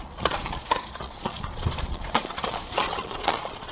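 Steel plate armor and weapons of armored fighters clanking: a dense run of sharp, irregular metallic clanks and knocks as they move and strike.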